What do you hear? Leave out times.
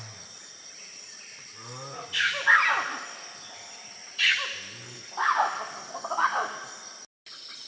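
Tropical rainforest ambience: a steady high-pitched insect drone throughout.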